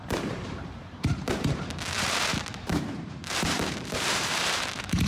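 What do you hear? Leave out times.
Aerial fireworks display: shells bursting in quick succession.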